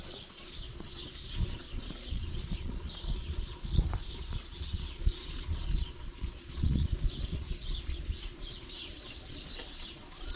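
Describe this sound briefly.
Many small birds chirping continuously over irregular low rumbles and thumps.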